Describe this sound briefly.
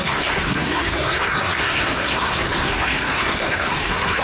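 Steady trickling of running water, an even crackling hiss that stays at one level throughout.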